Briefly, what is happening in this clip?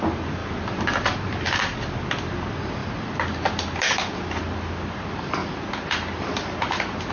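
Irregular plastic clicks and taps from a toy quadcopter's remote controller being handled and turned over, its battery compartment open, some clicks coming in quick clusters.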